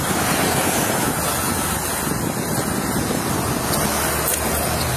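Steady rushing noise on a police body-worn camera's microphone: wind and rubbing against the mic as the wearer walks.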